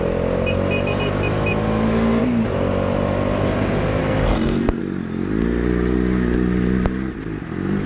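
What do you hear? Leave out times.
Motorcycle engine pulling through traffic, its pitch rising as it accelerates.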